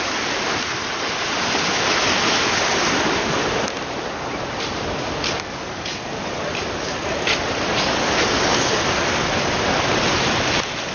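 Turbulent Indus River floodwater rushing past a barrage: a loud, steady noise of churning water.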